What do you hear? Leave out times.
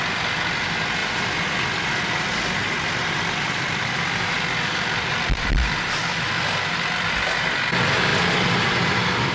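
Steady machine running noise.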